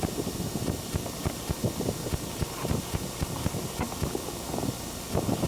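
Irregular dull thumps and knocks, several a second, from wrestlers grappling on a trampoline, over a low rumble of wind on the microphone. Near the end a louder rough rush of handling noise as the camcorder swings.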